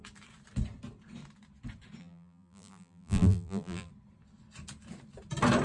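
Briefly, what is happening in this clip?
Irregular thunks and knocks as raw chicken breasts and a kitchen knife are handled on a plastic cutting board on a stainless-steel counter.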